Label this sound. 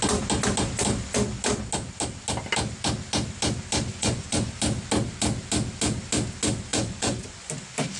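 hammer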